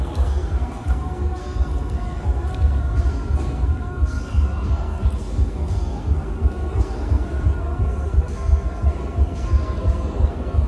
Kaunas, Lithuania, Marina Abramović’s exhibition
A walk in the first hall of Marina Abramović’s exhibition "Memory of Being".